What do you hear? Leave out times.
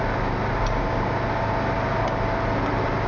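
Steady mechanical hum with two constant tones, with a few faint light clicks over it.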